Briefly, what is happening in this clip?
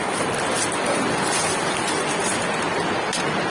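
Machete chopping a green bamboo stalk: a few sharp cracks.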